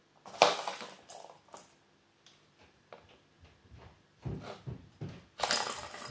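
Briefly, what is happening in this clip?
Plastic balls knocking and rattling around a circular ball-track cat toy as kittens bat at it.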